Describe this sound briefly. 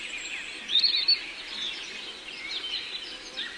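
Small birds chirping and twittering continuously, in many short, quick calls.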